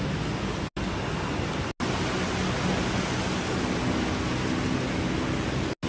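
Steady hiss of outdoor background noise with a faint low hum under it, dropping out for an instant three times.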